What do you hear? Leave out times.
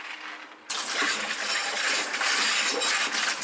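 Tap water running into a stainless steel sink while a glass bowl is washed by hand, with light clinks of dishes.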